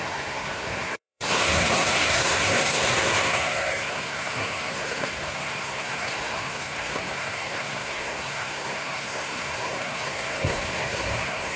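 Steady hiss of rain falling. It cuts out completely for an instant just over a second in, comes back heavier and brighter for about two seconds, then settles to an even fall.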